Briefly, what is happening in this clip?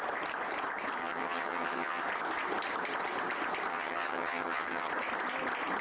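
Audience applauding: dense, steady clapping from many people, loud.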